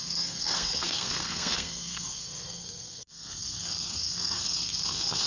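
Insects chirping steadily, a rapid pulsing chirp over a high hiss, with a few brief rustles and knocks from handling. The sound drops out for a split second a little past halfway.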